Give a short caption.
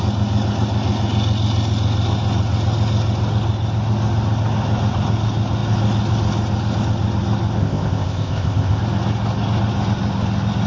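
CSX freight train passing close by: the diesel locomotives' engines, GE Dash 9s and EMD SD40s, give a steady low drone, over the continuous rumble of freight cars rolling past on the rails.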